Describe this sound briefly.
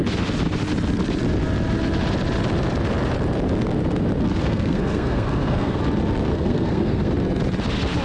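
Sport motorcycle engine running hard at road speed, its pitch climbing as it accelerates and dropping at gear changes, under heavy wind rush on the microphone.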